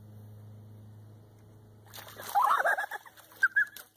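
Ducks quacking. A loud flurry of calls comes about two seconds in, then two short higher calls a moment later. A low steady hum sits underneath for the first half.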